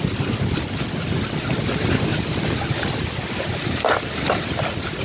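Wind on the microphone and small waves washing against shoreline rocks, with two sharp clicks a little after three and a half seconds in, about half a second apart.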